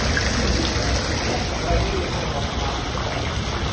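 Steady outdoor rushing noise with faint voices of people in the background.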